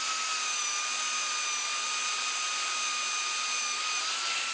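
Rotabroach Panther magnetic drill running, its annular cutter cutting through a steel beam: a steady high-pitched whine over a noisy cutting hiss, the pitch rising slightly about four seconds in.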